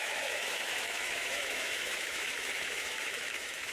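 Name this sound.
audience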